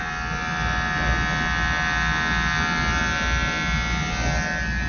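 Manscaped Lawn Mower 2.0 cordless body trimmer running unloaded, a very quiet, steady high-pitched buzz.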